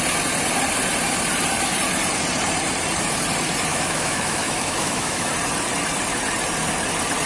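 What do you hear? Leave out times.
Kartar Crop Cruiser combine harvester running steadily while cutting standing wheat: a loud, even drone of engine and machinery.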